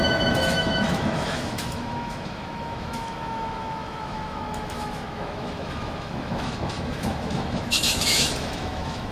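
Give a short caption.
London Underground train at a platform.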